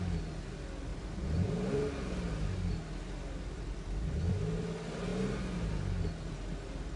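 2014 Audi S4's supercharged 3.0-litre V6 being revved while the car stands still, heard at its quad exhaust outlets. The engine note drops from a rev at the start, then climbs and falls back twice more, about three seconds apart.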